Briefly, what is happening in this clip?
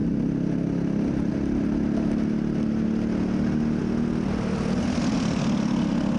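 Briggs & Stratton LO206 single-cylinder four-stroke kart engine running at racing speed, heard on board. Its note rises along the straights and dips off the throttle several times, with wind and road noise underneath.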